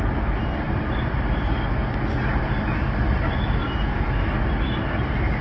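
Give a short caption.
Long freight train of loaded hopper wagons rolling past, a steady rumble of wheels on rail without pause.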